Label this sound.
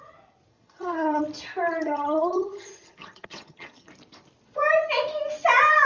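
sink water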